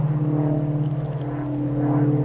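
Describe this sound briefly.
Steady engine drone with a pulsing low hum and a few overtones.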